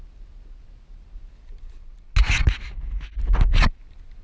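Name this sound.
fishing reel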